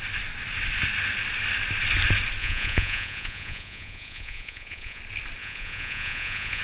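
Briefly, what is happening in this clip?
A Specialized Stumpjumper mountain bike descending a gravel trail: tyres running over the loose surface, with wind rush on the bike-mounted microphone and frequent clicks and rattles as the bike hits bumps.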